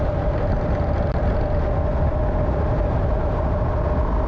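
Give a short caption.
A vehicle running steadily at an even speed: a constant low rumble with a steady hum over it.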